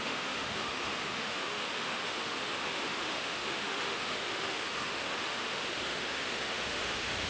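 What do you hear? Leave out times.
Heavy rain pouring steadily onto flooded street water, a loud, even hiss of drops on standing water.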